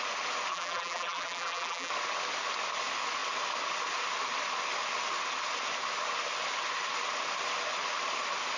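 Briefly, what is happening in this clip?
Rushing stream: a steady, even hiss of running water.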